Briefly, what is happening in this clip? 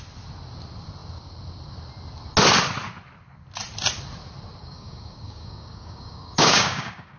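12-gauge shotgun firing buckshot.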